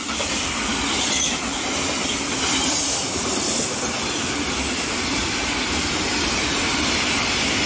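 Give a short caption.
Freight train wagons passing close at speed, wheels running on the rails.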